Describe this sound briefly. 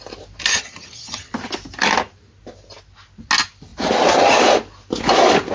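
Arteza watercolour sets and other art supplies being packed back into a plastic storage basket: scattered clicks and knocks of hard plastic and tin palettes against each other and the basket, with paper rustling and sliding.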